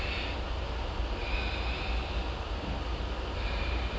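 A woman's slow, audible breaths while she holds a forearm plank, three soft breath sounds spaced through the few seconds, over a steady low hum.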